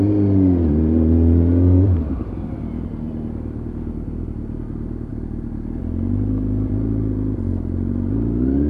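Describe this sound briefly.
Motorcycle engine pulling away at low speed.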